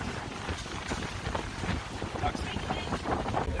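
Wind buffeting the microphone on the deck of a moving catamaran, an uneven low-pitched noise, with the open sea around the boat.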